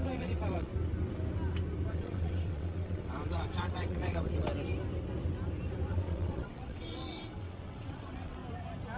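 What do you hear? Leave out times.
Busy roadside traffic: a steady low engine and traffic rumble with people talking.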